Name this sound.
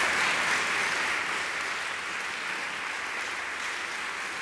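applause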